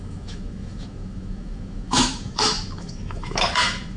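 Click-type torque wrench snapping twice, about half a second apart, as the chainsaw's flywheel nut reaches its 29 N·m setting. A couple of softer tool clicks follow near the end.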